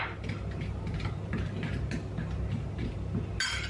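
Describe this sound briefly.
Metal spoon and knife clinking and scraping against a ceramic baking dish while tossing oiled chunks of potato, carrot and pepper.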